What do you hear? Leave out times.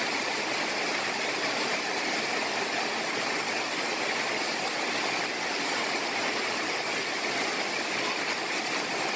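Heavy rain pouring steadily, a dense, even hiss with no breaks.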